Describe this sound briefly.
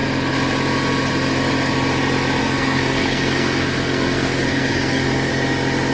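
Portable electric air compressor running steadily, its motor giving an even hum while it builds air pressure in the tank.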